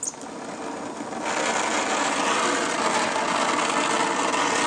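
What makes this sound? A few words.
welding torch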